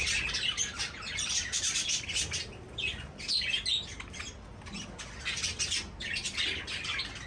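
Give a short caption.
A flock of budgerigars chattering and chirping continuously, many birds calling over one another.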